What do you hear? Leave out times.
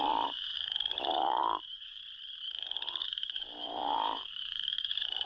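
Recorded crawfish frog calls.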